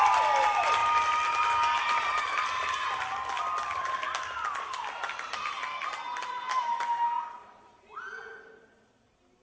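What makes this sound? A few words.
crowd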